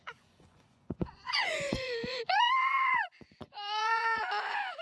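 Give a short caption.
A girl screaming: a short squeal.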